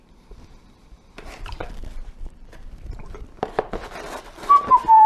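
Eating and handling pizza crust, with soft crackles and clicks. Near the end comes a loud, high squeal of under a second that dips slightly in pitch.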